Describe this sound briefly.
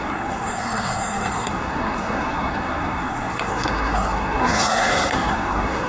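Small birds chirping repeatedly over a steady outdoor rush of background noise.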